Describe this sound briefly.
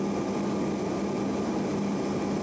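Steady cabin noise inside a Bombardier CRJ-900LR airliner in flight: a loud rush of air with an unchanging low hum and a thin, higher, steady whine from its rear-mounted turbofan engines.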